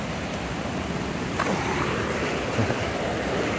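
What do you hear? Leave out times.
Rushing mountain stream, a steady wash of water noise.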